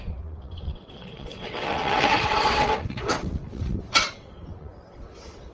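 A large round hay bale tipping over: a rushing scrape and rustle of hay and net wrap for a second or so, then a sharp knock about four seconds in.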